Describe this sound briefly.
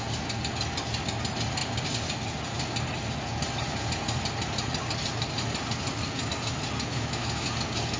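Diesel-electric locomotive engine idling steadily, a fast, even throb over a low hum.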